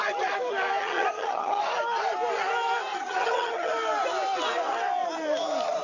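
A group of men shouting and talking over one another, with several raised voices at once and no pause.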